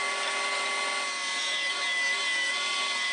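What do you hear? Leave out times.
Cordless drill-driver driving screws into pine battens in short bursts, among knocks and clatter of the timber.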